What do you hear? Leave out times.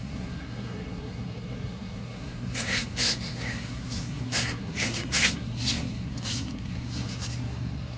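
Steady low mechanical hum.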